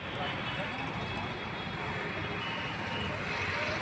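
Steady road traffic noise from passing cars and motorcycles.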